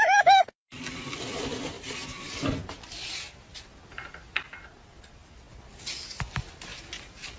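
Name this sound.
man's voice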